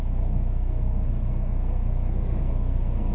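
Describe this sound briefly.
Fiat Toro's 2.0 turbodiesel four-cylinder idling steadily, heard from inside the cabin.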